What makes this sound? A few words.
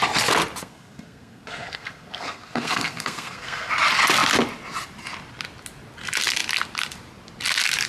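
cardboard box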